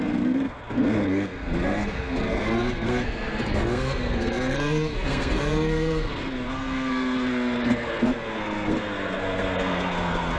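Two-stroke dirt bike engine revving under throttle control during a slow wheelie: quick rev blips early on, then longer rises and falls in pitch, holding steady for a moment past the middle before rising again.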